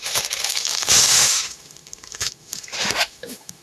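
Plastic bag and clear plastic takeaway food container crinkling as the food is unpacked. The loudest crackling comes about a second in, followed by a few light clicks and taps.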